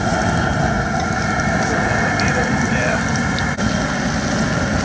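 Breaded alligator nuggets sizzling in hot grease in a cast-iron skillet, with the steady low rush of a propane burner underneath. A few faint clinks come from a metal spoon as more pieces go in.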